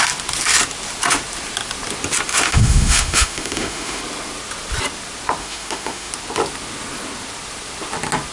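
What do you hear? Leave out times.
Light clicks and taps of brass saw screws being fitted through a wooden saw handle and steel blade and turned with a small screwdriver, with handling of the handle and blade on a cloth.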